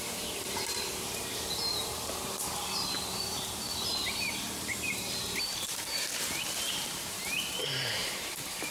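Outdoor forest ambience with scattered short, high chirps and a few sharp clicks. A steady low hum stops about five seconds in.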